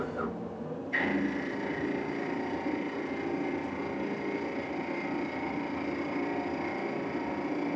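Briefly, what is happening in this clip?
TRAK 1845RX CNC lathe turning the outside diameter of a metal bar under program: the spindle runs steadily while the tool cuts, with a steady whine from the machine.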